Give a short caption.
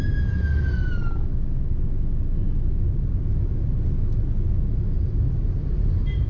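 Steady low rumble of a car's engine and tyres on the road, heard from inside the cabin while driving.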